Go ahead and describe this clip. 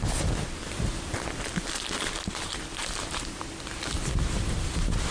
Sound effects > Other
Shirt and bandage
Shirt being lifted. bandage being touched. Shirt being pulled back down.
clothing, bandage, shirt